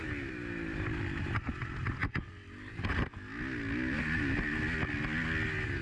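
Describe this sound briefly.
Honda CRF250F four-stroke single-cylinder motocross bike heard from on board at race pace, its engine pitch climbing and falling over and over as the throttle is opened and shut through the corners and straights, over a steady wash of wind and track noise.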